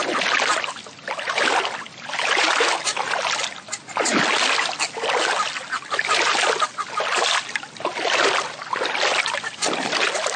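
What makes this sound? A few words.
water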